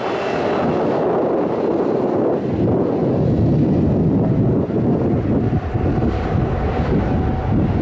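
A passing airliner's engines, a loud steady rush of noise with a deep rumble building about two and a half seconds in.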